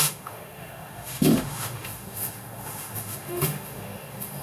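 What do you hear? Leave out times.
Kitchen knife chopping through a raw whole chicken and striking a plastic cutting board: about a dozen sharp knocks at uneven intervals.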